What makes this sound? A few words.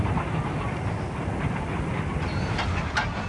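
steam locomotive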